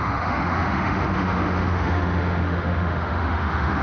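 Highway traffic: heavy diesel vehicles, buses and a truck, passing close, a steady low engine drone under tyre and road noise.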